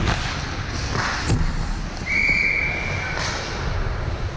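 A short, steady whistle blast from a referee's whistle about two seconds in, after a single sharp knock about a second in, over the steady noise and voices of a game.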